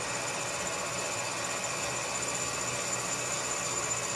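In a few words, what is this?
milling machine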